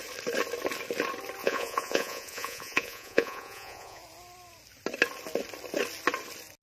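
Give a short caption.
Wooden spatula scraping and knocking against an aluminium pot as chilies, shallots and garlic are dry-roasted over a wood fire, with a light sizzle under the strokes.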